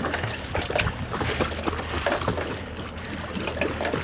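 Water sloshing and trickling against a small boat's hull, with irregular small splashes over a low steady hum.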